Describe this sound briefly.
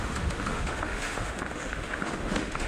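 Mountain bike rolling fast down a rocky gravel trail: tyres crunching and crackling over loose stones, the bike rattling on the bumps, with wind rumbling on the microphone.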